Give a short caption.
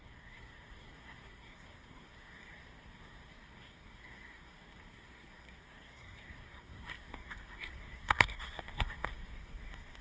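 Wind rumbling on a bike-mounted camera's microphone while cycling along a road, with scattered clicks and rattles.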